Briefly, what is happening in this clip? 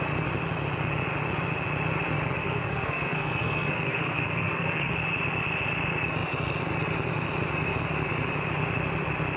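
Handheld gas torch on a small fuel canister burning steadily: a loud, constant hiss of the jet flame with a steady high tone in it, unchanged throughout.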